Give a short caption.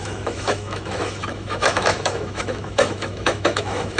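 Irregular clicks and knocks of plastic and metal parts as the opened housing of an LCD monitor is handled and shifted, over a steady low hum.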